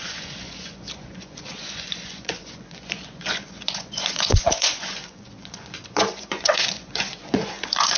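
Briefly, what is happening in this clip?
Red slime being kneaded, folded and stretched by hand: irregular crackling and squishing.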